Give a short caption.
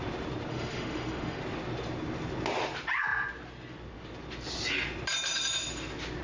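Metal spoon prying and knocking at a refrigerated biscuit can.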